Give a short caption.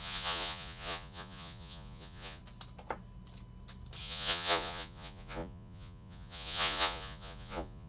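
A Select H2 basketball card box being unpacked and its foil card packs handled and torn open: rapid clicks and taps of packs and cards set down on the table, with plastic wrapper crinkling.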